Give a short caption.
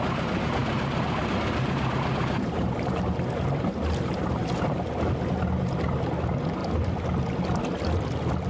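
Small fishing boat under way: its engine running with a steady low hum beneath the rush of water and wind on the microphone.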